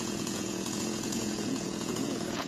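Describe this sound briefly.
Two-stroke chainsaw idling steadily.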